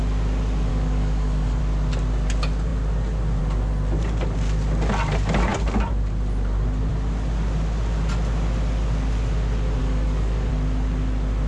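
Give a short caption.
Hydraulic excavator's diesel engine running steadily under load, heard from inside the operator's cab, as the bucket digs out and swings a load of beaver-dam mud and sticks.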